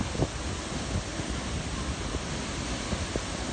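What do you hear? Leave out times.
Athirappilly Falls, a large waterfall, pouring over a rock face onto boulders: a steady, unbroken rushing of water heard close to its base.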